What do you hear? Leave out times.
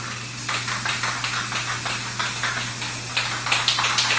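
Aerosol spray paint can hissing in long continuous bursts as paint is sprayed onto a wall, with a few short breaks where the nozzle is released.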